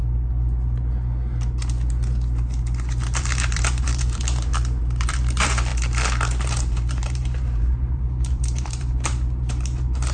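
Foil trading-card pack wrapper crinkling in bursts of sharp crackles as it is handled and torn open, over a steady low hum.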